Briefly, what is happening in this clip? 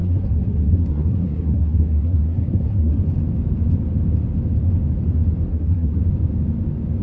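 Airbus airliner in flight: a steady, low jet-engine drone at an even level.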